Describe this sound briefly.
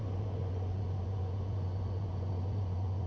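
The ATR 72-600's Pratt & Whitney PW127M turboprops heard from inside the cockpit: a loud, steady, low propeller drone over a hiss of airflow.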